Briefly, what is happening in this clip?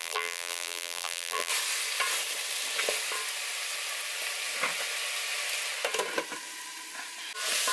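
Goat meat frying in oil in a steel pot, sizzling steadily, while a wooden spoon stirs and scrapes against the pot with small clicks; the stewing water has cooked off so the meat is now frying.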